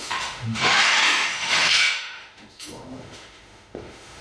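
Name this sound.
chain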